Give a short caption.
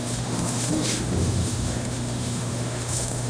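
Garden hose spray nozzle on a shower setting deep-watering straw mulch and plants in containers: a steady spatter of water, with a steady low hum underneath.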